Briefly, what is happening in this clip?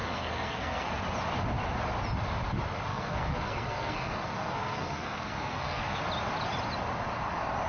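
Grassy field ambience: a steady high-pitched insect drone over a soft outdoor hiss.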